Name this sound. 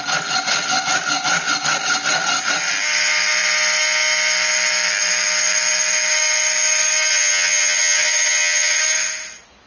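power tool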